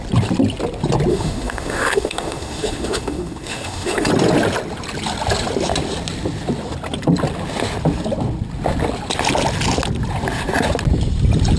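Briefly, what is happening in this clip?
A drifting fishing boat at sea: water slapping the hull and low rumbling swells of wind on the microphone, with scattered clicks and knocks of rod, reel and deck gear being handled.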